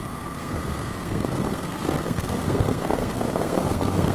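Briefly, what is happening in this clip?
Wind rush over the microphone mixed with the steady drone of a 2005 Yamaha FZ6's inline-four engine, ridden at steady road speed.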